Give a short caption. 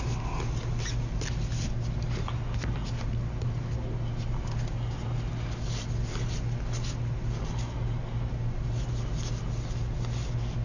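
Baseball trading cards flipped through and slid against each other by hand: faint scattered flicks and slides of card stock over a steady low hum.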